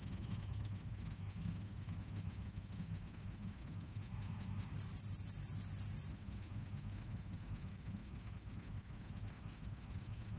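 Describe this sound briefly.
Male field crickets chirping: a steady, high, rapidly pulsed trill.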